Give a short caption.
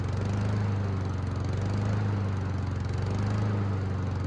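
Honda GCV190 single-cylinder engine on a Honda HRX217 walk-behind lawn mower running at a steady speed.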